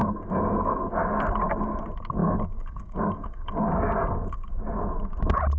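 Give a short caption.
Muffled underwater noise picked up through an action camera's waterproof housing: water moving past, with occasional sharp clicks.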